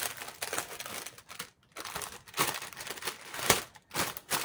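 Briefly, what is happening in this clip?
Clear plastic packaging bags crinkling and rustling as they are handled and folded, in irregular crackles.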